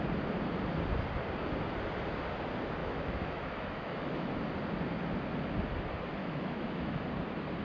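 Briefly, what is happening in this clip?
Ocean surf washing steadily against rocks, with gusty wind buffeting the microphone as a low, uneven rumble underneath.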